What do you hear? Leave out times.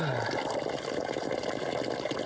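Water pouring from a lever-handled drinking-water hydrant spout onto wet gravel and a puddle.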